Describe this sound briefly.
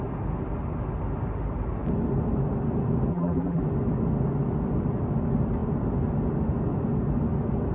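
Steady in-flight cabin noise of an Airbus A330-300 in cruise: engine and airflow noise as an even rumble and hiss.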